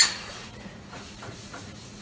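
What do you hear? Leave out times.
A flour tortilla frying in an oiled pan on a gas stove.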